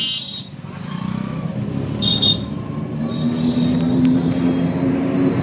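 Motorised auto-rickshaw running along a road, heard from inside the passenger cab, its engine picking up a little about three seconds in. A short, high horn beep sounds about two seconds in.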